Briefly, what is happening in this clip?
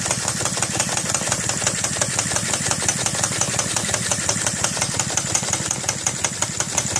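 Hand-made brass vacuum-operated model engine running steadily, its moving parts making a rapid, even ticking over a steady hiss.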